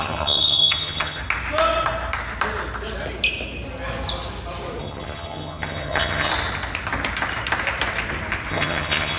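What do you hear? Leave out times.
A basketball bouncing on a hardwood gym floor, with many short knocks throughout, among indistinct voices of players and spectators calling out, echoing in a large gym.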